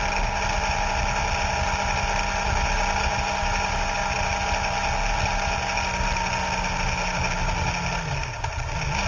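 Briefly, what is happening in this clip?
Suzuki GSX-R sportbike's inline-four engine running at a steady cruising speed, with wind rumble on the microphone.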